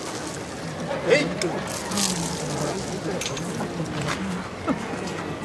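A man's low voice intoning in long, level-pitched phrases over a faint background murmur, with a few small sharp clicks.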